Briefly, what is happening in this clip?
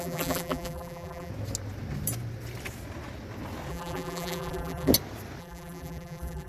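A steady low machine hum, with scattered clicks and rattles from wiring connectors being handled behind a car's dashboard.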